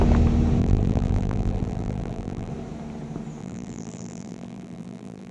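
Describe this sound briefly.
Jeep Wrangler Rubicon's V6 engine and tyres on a dirt road as it drives past and away.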